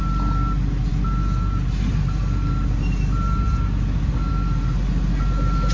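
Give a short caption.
Cat 930H wheel loader's diesel engine running, heard from inside the cab.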